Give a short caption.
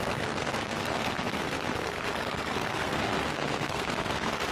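Steady rain falling, heard from under a clear plastic umbrella that the drops are striking.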